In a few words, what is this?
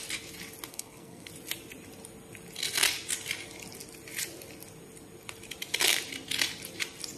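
knife cutting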